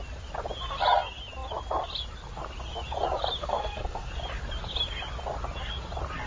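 A flock of common cranes calling: many overlapping trumpeting calls, one louder call about half a second in, over a low steady rumble.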